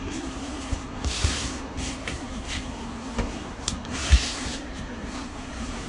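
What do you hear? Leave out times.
Cotton bed sheet rustling and swishing as it is folded and pressed flat on a mattress, with a few soft pats and small knocks. A faint steady hum runs underneath.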